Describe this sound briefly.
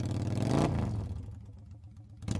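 A motorcycle engine starting with a sudden burst.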